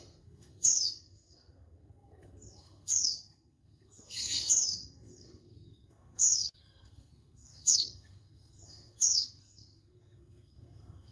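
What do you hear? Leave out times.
Female white-eye (pleci) calling.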